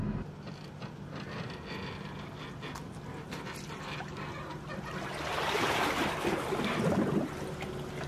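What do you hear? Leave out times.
A run of separate engine and water sounds cut together. A vehicle engine runs steadily with low droning tones.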